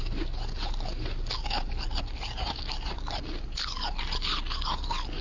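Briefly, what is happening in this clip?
Thick freezer frost crunching and crackling as it is crushed and scraped by hand: a dense run of small crunches, with three sharper snaps.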